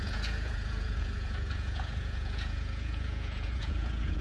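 Old Chevrolet pickup's straight-six engine running at a steady idle, a low, even throb with a few light ticks over it.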